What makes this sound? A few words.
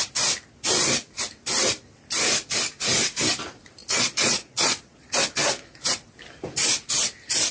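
spray can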